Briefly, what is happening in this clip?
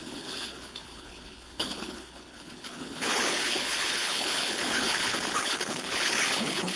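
Head-on collision of two freight trains, heard from inside the cab of a GE Dash 9 locomotive running in emergency braking. The cab noise builds.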